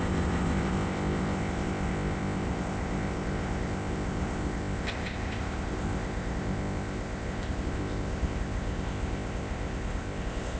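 Heavy diesel construction machinery running steadily at close range: a constant engine drone with a low hum that does not rise or fall.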